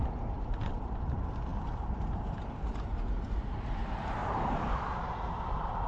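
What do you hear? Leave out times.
Wind rushing over the microphone and road noise while riding a bicycle along a highway, with cars and trucks passing and a steady engine hum at times. The sound changes abruptly a few times.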